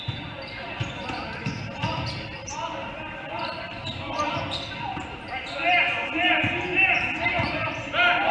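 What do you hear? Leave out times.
A basketball dribbling and bouncing on a hardwood gym floor, with indistinct shouts and chatter from players and spectators echoing in the gym.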